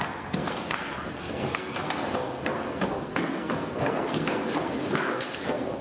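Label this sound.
robot footsteps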